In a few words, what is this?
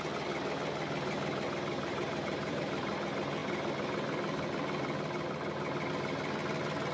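engine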